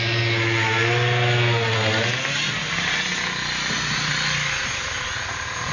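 A motor running with a steady hum, its pitch wavering up and down before it fades away about two seconds in, leaving outdoor background noise.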